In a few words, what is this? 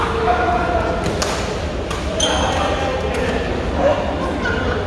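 badminton racket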